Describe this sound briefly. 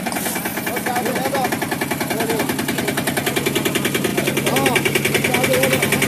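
A small engine running steadily, faint, with a rapid even pulse over a low hum.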